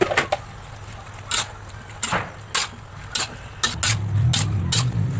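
Spatula scraping and knocking against a wok as noodles are stir-fried, in irregular strokes about every half second. A low hum joins about four seconds in.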